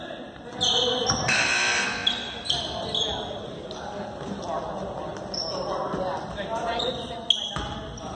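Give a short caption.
A basketball bouncing on a hardwood gym floor during play.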